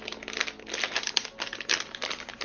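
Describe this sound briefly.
Crinkling and rustling of a blind-box figure's plastic wrapper as it is handled and unwrapped, in quick irregular crackles.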